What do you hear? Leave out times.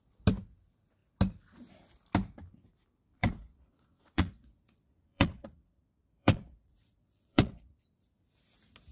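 A blade chopping into the base of a charred, thorny tree trunk.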